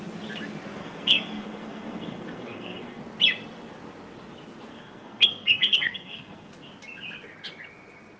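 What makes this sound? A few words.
bulbul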